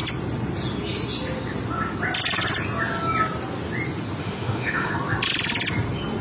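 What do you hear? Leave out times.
Caged murai air mancur songbird singing.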